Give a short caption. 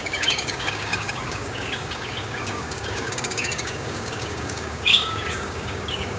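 Caged pet parrots, a cockatiel and a budgerigar, chirping in short scattered calls, with a few louder, sharp chirps standing out.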